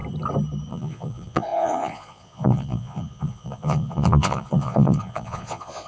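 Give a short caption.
Irregular knocks and thumps against a small wooden boat as a fish is hauled in on a handline and unhooked.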